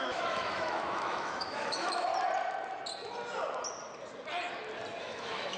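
Live basketball game sound in a large gym: the ball being dribbled on the hardwood court, short high sneaker squeaks, and indistinct shouts from players and spectators echoing in the hall.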